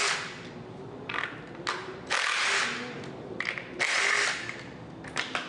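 A DeWalt cordless driver with a 10 mm deep-well socket spins out the bolts of an LS V8's coil pack bracket in short bursts of about half a second each, three main ones with lighter clicks of metal between them.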